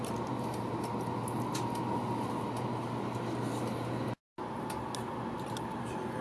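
Steady rumble and hiss inside the cabin of a running Taiwan High Speed Rail train, with a low hum under it. The sound cuts out for a moment about two-thirds of the way through.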